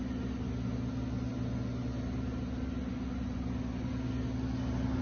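Steady hum of running shop machinery: a constant mid-pitched tone over a low drone and a hiss, with no change in speed or load.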